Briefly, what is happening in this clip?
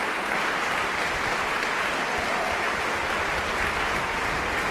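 Concert audience applauding.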